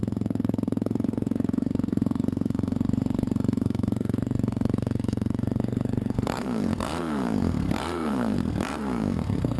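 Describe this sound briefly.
Honda CRF450X's single-cylinder four-stroke engine, breathing through a custom Blue Flame Performance exhaust (DEP header, link pipe and EVO muffler), idling loud and steady.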